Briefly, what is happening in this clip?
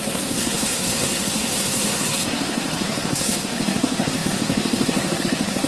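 Vertical band saw ripping a mahogany beam: steady, loud machine noise with a fast even pulsing, the blade cutting through the wood throughout.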